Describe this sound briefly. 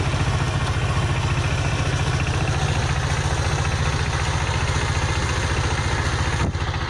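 Water-cooled single-cylinder diesel engine of a two-wheel power tiller running steadily under load while its rotary tiller churns through dry soil.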